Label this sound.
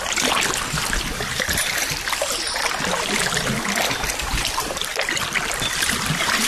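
water lapping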